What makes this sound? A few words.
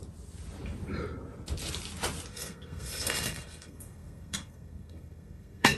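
ladle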